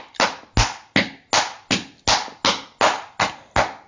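A person clapping their hands in a steady rhythm, about eleven sharp claps at roughly three a second.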